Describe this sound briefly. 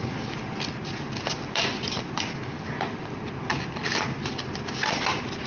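Oracle cards being handled and laid down on a table.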